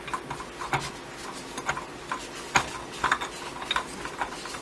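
A hand and cloth wiping out the slide-and-diaphragm chamber of a Honda CB650 carburetor, with rubbing and light, irregular clicks and taps against the metal carb body.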